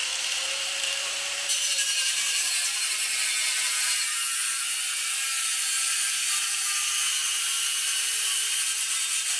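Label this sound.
angle grinder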